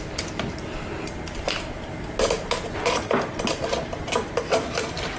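Irregular clicks and clatters of metal tongs picking up crab legs from a wooden serving platter of seafood, with a few louder knocks in the middle.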